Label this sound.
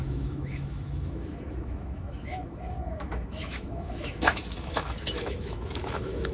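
bird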